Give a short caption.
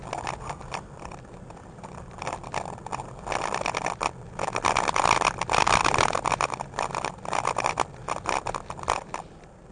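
Wind rushing over the microphone of a camera mounted on a moving road bike.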